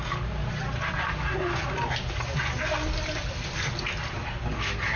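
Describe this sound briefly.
Chef's knife cutting grilled pork belly on a plastic cutting board.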